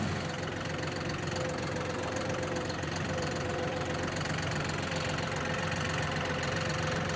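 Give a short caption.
John Deere 5045E tractor's diesel engine running steadily under load while pulling a moldboard plow, heard from the operator's seat.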